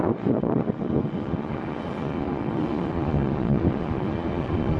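Jet engines of a four-engine widebody airliner running with a steady rumble, with a few uneven bumps in the first second.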